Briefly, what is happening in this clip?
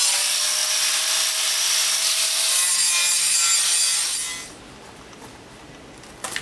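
Angle grinder grinding the sharp burrs off freshly drilled holes in a steel truck frame, cleaning the metal for welding. It runs continuously with its motor whine wavering under load.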